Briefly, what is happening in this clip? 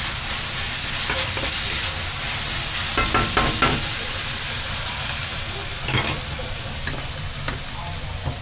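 Onions and sliced meat sizzling in an iron wok over a gas flame as they are stir-fried with a wooden spatula.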